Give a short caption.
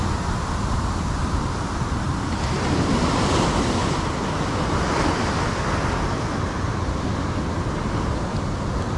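Shore break of small ocean waves, the surf rushing and washing up the sand, with wind rumbling on the microphone.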